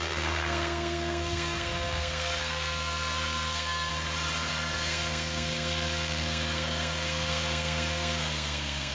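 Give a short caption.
SAB Goblin 570 Sports electric RC helicopter, its rotor blades and electric motor running.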